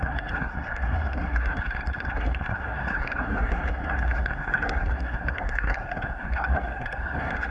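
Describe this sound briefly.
Mountain bike riding along a dirt-and-gravel trail: a steady low wind rumble on the microphone, with the tyres crunching over the surface and frequent small rattles and clicks from the bike.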